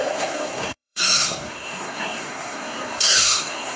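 A baby monkey giving two short, high-pitched squealing calls, each sliding down in pitch, the first about one and a half seconds in and the second near three and a quarter seconds.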